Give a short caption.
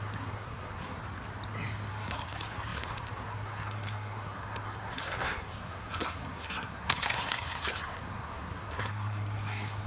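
Large blue catfish thrashing in shallow water as it is grabbed by hand, giving a few short, separate splashes over a steady low hum.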